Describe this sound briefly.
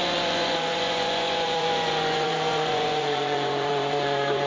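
Two-stroke petrol chainsaw running at high revs while cutting through a row of paper rolls. Its pitch slowly sinks over the cut.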